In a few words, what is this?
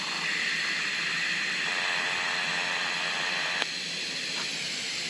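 welding torch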